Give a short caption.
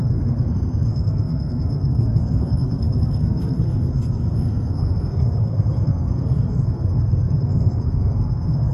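Insect chorus.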